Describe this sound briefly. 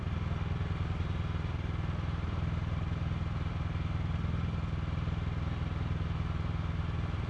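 Wood-Mizer LX25 sawmill's engine running steadily.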